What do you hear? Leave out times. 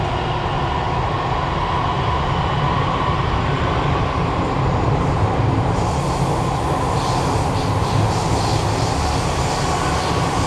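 Kawasaki Heavy Industries C151 metro train (GTO-VVVF traction) running through a tunnel, heard from inside the car: a steady low rumble of wheels on rail with a humming tone that drifts slowly in pitch.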